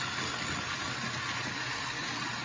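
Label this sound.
food chopper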